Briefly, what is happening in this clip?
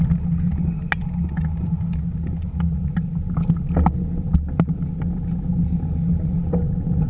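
Steady low rumble of wind and road vibration on a camera mounted on a moving bicycle, with scattered sharp clicks and knocks from bumps in the path.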